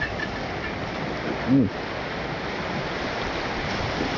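Surf washing up over wet beach sand: a steady rushing hiss of breaking waves.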